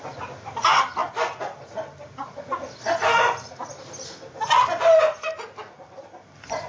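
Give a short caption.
Brahma chickens, roosters and hens, clucking and calling over one another.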